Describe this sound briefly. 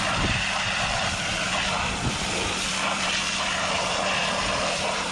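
Pressure washer jet spraying onto mud-caked rubber tracks and the undercarriage of a compact track loader: a steady spray hiss over a constant engine drone.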